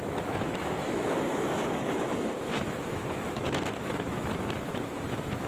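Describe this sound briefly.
Wind rushing loudly over the microphone, with a motorcycle engine running underneath at a steady cruising speed of around 110–118 km/h.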